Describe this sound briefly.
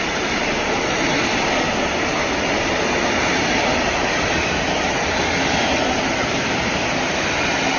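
A freight train of truck semitrailers on pocket wagons, hauled by two Siemens electric locomotives (189-class E189-023 and X4E-653), approaches and passes.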